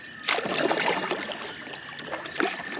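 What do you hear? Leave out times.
Kayak paddle strokes: a double-bladed paddle dipping and pulling through the water, splashing and dripping.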